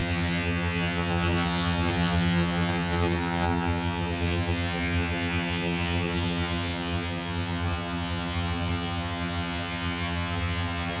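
Rainy street ambience: hiss from car tyres on wet pavement, swelling and fading as vehicles pass about every five seconds. Wind rumbles on the microphone underneath, heavier in the first half.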